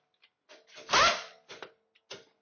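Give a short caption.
Pneumatic impact wrench running lug nuts onto a pickup truck's wheel in a series of rattling bursts.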